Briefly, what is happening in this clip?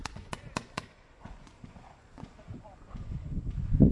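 Paintball markers firing.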